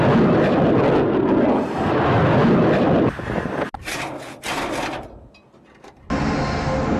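A missile's rocket motor roars at launch for about three and a half seconds. Then come a few sharp cracks, and near the end a steady loud mechanical noise.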